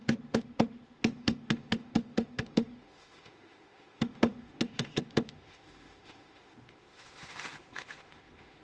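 Lemongrass stalks being bruised flat with sharp repeated blows, about four a second for three seconds, then a second shorter run of blows; a soft rustle follows near the end.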